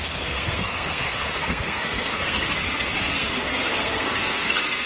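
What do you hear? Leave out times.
Korail passenger train running past on nearby tracks: steady rumble of wheels on rail with a faint high ringing.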